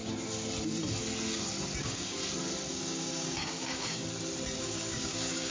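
Sliced tomatoes and onions sizzling in hot oil and ghee in a stainless steel pressure cooker. The sizzle builds as the tomatoes go in and then holds steady, with a few sharp clinks of the steel spoon or bowl against the pot.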